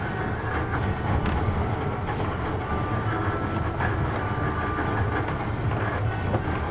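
Nishi-Shigi Cable funicular car Ko-7 No. 8 running downhill, its wheels rumbling steadily on the rails, with short faint squeals and scattered clicks. A sharp knock near the end.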